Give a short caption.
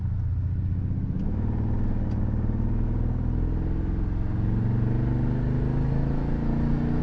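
Freshly rebuilt small-block Chevy 350 V8 in a 1977 Chevy C10 pickup accelerating, heard from inside the cab.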